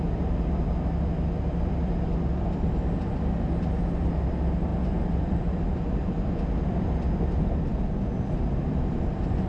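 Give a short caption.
Steady drone of engine and tyre noise heard inside the cab of a vehicle cruising at highway speed, with a constant low hum and no changes in pace.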